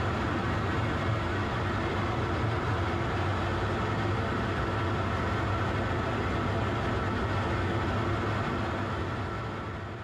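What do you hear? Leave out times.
Military jet aircraft engine noise.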